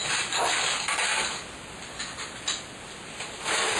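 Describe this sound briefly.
Short clanks and rattles of metal hardware being handled at a microwave's wall-mount bracket.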